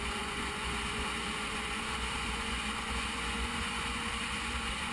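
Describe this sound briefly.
Motorcycle engine running at steady road speed under heavy wind and road noise on a bike-mounted camera.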